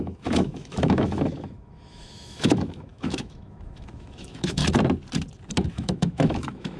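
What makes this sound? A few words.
fish handling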